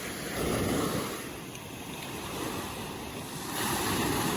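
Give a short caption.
Small waves breaking and washing up a sandy beach on a calm sea.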